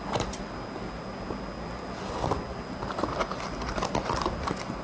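Scissors cutting through a paper mailer envelope: a few sharp snips and paper crinkles, coming closer together in the second half.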